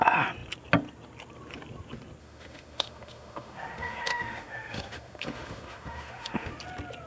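A rooster crowing twice in the background, each crow lasting a second or more, in the second half. Before that, a loud burst just after the start and a sharp knock about a second in, as a stainless steel cup is set down on a bamboo table, with small clicks from eating throughout.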